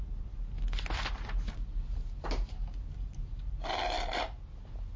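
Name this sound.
straw slurping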